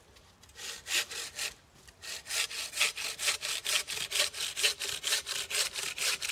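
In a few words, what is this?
bow saw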